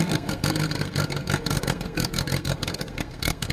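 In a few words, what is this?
fire pump engine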